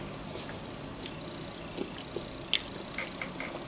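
A man chewing a ham and egg sandwich, faint, with scattered small mouth clicks and one sharper click about two and a half seconds in.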